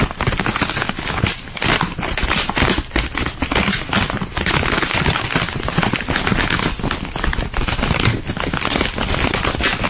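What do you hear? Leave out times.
Plastic crisp packet being crinkled and rustled by hand, a loud, dense, unbroken crackling.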